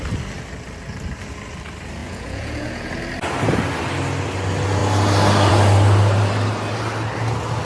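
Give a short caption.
Heavy scrapyard machinery running with a steady low engine drone while a car body is torn apart.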